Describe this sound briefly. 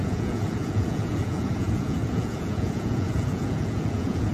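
Small waterfall pouring over a rock ledge into a shallow pool.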